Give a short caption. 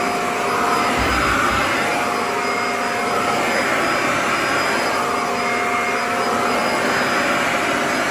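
Corded stick vacuum cleaner running steadily with a steady whine as it is pushed back and forth over carpet.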